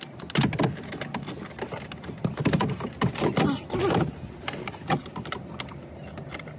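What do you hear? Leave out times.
Small plastic clicks, knocks and rattles as wiring connectors are worked off the back of a plastic console trim panel with a small screwdriver.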